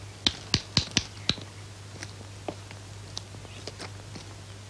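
Sharp small clicks and snaps of hand work: about five in quick succession near the start, then a few fainter ones spaced out. A steady low hum runs underneath.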